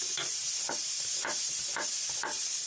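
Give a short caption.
A knife cutting a zucchini on a wooden cutting board.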